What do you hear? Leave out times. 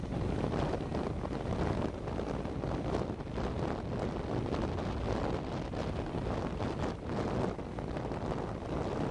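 Wind buffeting the microphone of a camera on a moving 2012 Suzuki V-Strom 650, a steady rumble that covers the bike's V-twin engine running underneath as it rides a dirt trail.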